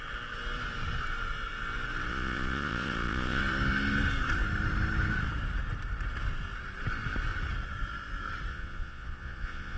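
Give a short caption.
Single-cylinder motorcycle engine being ridden hard off-road, revving up and easing off again and again as the rider works the throttle and gears. A heavy rush of wind and road noise lies under it.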